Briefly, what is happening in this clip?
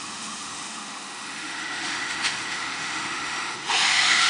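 Automated Q-switched laser cleaning system running over a metal baking plate.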